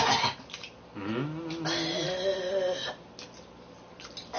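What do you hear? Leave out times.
Eating at a table: small mouth clicks and smacks from chewing.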